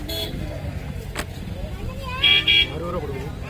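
A vehicle horn gives two short toots about two seconds in, over a steady low rumble and voices.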